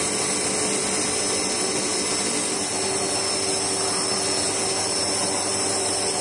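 Steady machine noise: an even whoosh with a faint hum from a running motor.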